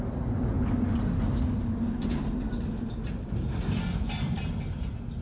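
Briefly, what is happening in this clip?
A motor vehicle passing by.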